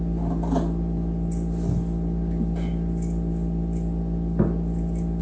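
Scissors snipping through a knit sock a few times, faint over a steady low electrical hum.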